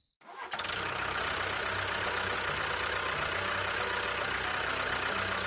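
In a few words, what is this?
tractor engine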